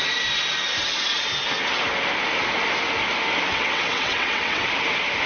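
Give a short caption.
Three large circular saw discs on a firewood cutting machine running and cutting through logs that a rotating rack feeds in continuously: a loud, steady saw noise.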